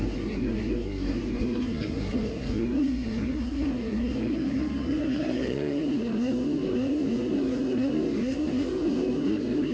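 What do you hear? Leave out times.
Dirt bike engine running on the trail, its revs rising and falling constantly as the throttle is worked.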